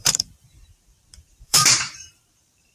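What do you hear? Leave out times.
A run of light metallic clicks and clinks.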